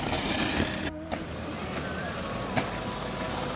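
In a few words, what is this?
traffic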